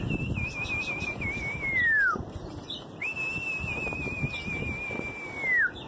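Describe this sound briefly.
A person whistling: about ten long whistles in a row, each held with a slight waver and ending in a falling glide. This is the whistle a pigeon flyer uses to keep his flock up in the air.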